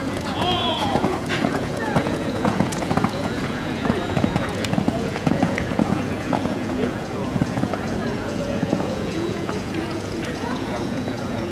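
People talking in the background, with a horse's hoofbeats on the sand arena footing as it canters around the course.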